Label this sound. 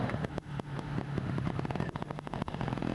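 motorcycle engine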